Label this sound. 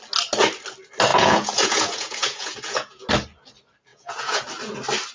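card pack wrapper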